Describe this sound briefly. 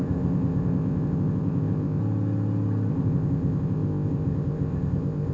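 Nissan Skyline R32's turbocharged RB25 inline-six engine idling through a freshly fitted 4-inch exhaust.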